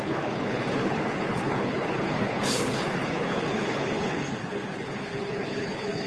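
Indian Pacific passenger train running along the track: a steady rumble and rattle of the carriages with faint high-pitched wheel squeal. There is a brief hiss about two and a half seconds in.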